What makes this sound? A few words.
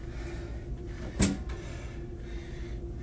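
knock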